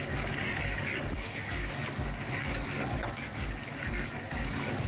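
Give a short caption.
Small battery-powered gear motor of a toy concrete mixer running steadily and turning the drum, with a regular low pulsing. A few short scrapes of a scoop digging into dry cement powder.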